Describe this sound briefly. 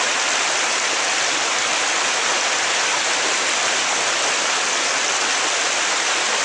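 Creek water pouring over a low rock ledge in a small waterfall: a steady, even rushing splash.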